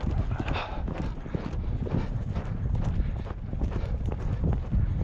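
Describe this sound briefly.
Hoofbeats of a ridden three-year-old gelding on a dirt track, a steady run of strikes throughout.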